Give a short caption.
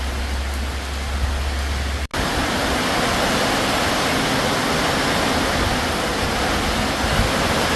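Heavy tropical downpour with gusting wind, a steady rushing hiss of rain.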